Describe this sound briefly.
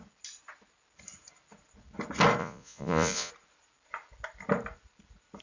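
Irregular metallic clicks, taps and short scrapes of a screwdriver and gloved hands working on a Yamaha Autolube two-stroke oil pump in its cover.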